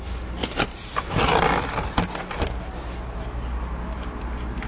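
A wrench clicking and scraping on a Toyota Prius's 14 mm oil drain plug as it is loosened, a few short sharp clicks in the first three seconds, over a steady low hum.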